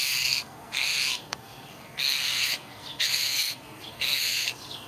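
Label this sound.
starling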